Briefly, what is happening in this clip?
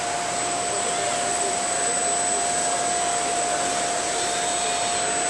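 Steady machinery and air noise of a busy exhibition hall, with a constant mid-pitched hum and a thin high whine over it, and faint distant voices.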